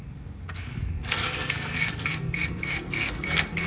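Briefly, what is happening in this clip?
Cordless impact wrench on a car wheel's lug nuts.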